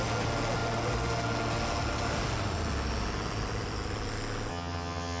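Diesel engine of a pulling tractor running hard under full load as it drags a weight-transfer sled, a loud steady low drone that eases off slightly toward the end as the tractor moves away.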